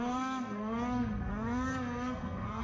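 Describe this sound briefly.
Snowmobile engine being revved up and down over and over.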